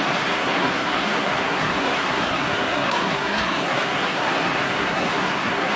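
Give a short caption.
A fast-flowing forest brook.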